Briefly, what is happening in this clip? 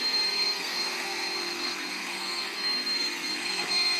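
Roomba robot vacuum running as it drives across a hardwood floor: a steady whirring hum with a constant high whine.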